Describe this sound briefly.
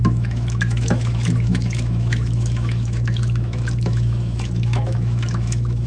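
Runny, soupy glue-and-borax slime being stirred with a spoon in a stainless steel mixing bowl: wet sloshing and dripping with many small clicks of the spoon. The slime has not yet thickened.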